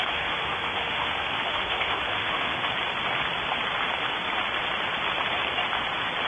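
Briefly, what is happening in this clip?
Steady rain falling, a dense even patter with now and then a single louder drip.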